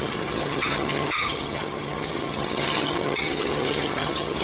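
Metal utensils clinking and clattering against dishes and a pot, a handful of separate sharp clinks with a short rattle about three and a half seconds in.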